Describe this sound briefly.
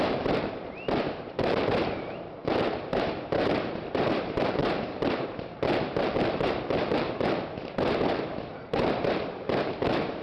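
Fireworks display.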